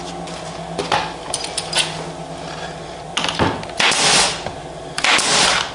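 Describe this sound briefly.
Pneumatic nail gun firing repeatedly into wood, driving nails to fasten plywood fence strips to a routing jig.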